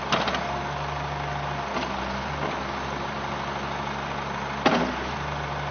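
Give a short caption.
Caterpillar 216B skid steer's diesel engine running steadily as the machine drives and turns.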